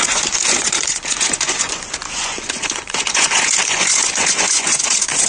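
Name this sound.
foil packet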